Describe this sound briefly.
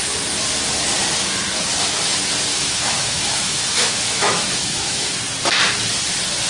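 Steady background hiss with a handful of small, sharp clicks and taps scattered through it.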